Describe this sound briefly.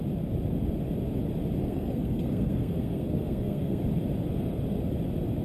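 Steady rush of wind over the microphone of a paraglider in flight, a low rumbling noise with no pauses.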